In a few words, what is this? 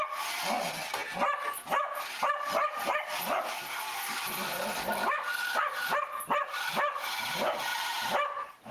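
dog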